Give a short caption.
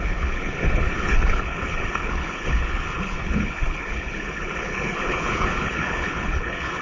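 Whitewater rushing around a kayak, heard through a deck-mounted action camera as it runs a rapid.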